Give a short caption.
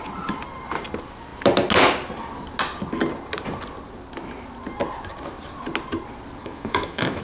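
Packing straps being cut with side cutters.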